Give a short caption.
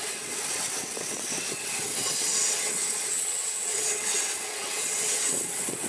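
The Indian Pacific passenger train's stainless-steel carriages roll past on a curve, their wheels squealing in high, wavering tones from flange contact with the curved rail. The clack of the wheels over the rails runs underneath.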